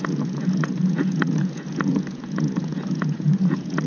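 Trolling reel being cranked in, ticking about three times a second, over the steady low running of the boat's motor.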